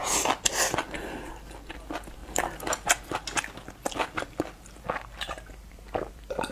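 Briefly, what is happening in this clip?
Close-miked chewing and wet mouth sounds of someone eating rice and braised pork belly, with frequent irregular sharp clicks and smacks.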